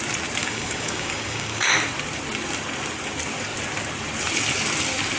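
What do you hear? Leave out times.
Chopped ginger and garlic sizzling and crackling in hot oil in a kadai.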